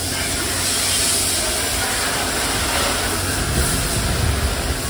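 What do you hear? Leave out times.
Pressure-washer jet spraying water against a car's body: a steady hiss over the steady hum of the washer's pump.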